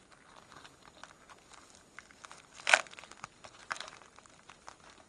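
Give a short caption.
Masking tape being peeled off a car's freshly painted body panel in short rips and crumpled in the hand.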